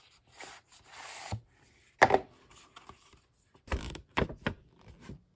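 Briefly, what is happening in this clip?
Stylus tip scratching and tapping on an iPad screen in irregular strokes, with a few sharp knocks.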